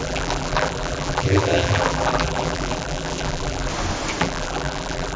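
A man's short hummed 'mm' about a second in, with a few faint, irregular light ticks over a low steady room hum.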